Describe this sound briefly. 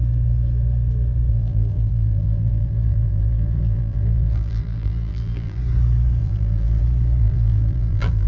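Steady low rumble of a moving passenger train, heard from on board.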